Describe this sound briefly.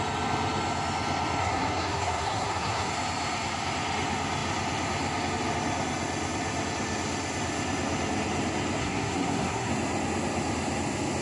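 Boeing 737 MAX 8's CFM LEAP-1B turbofan engines running at taxi power: a steady jet whine and rumble.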